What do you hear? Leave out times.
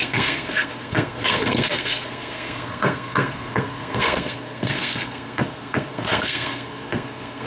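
Rotary cutter blade run through paper-backed fabric on a cutting mat in short strokes, trimming off corners. The strokes come as a string of brief, irregular scraping cuts with a few longer rasping sweeps.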